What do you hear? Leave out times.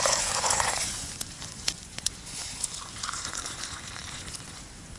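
Small wood campfire crackling.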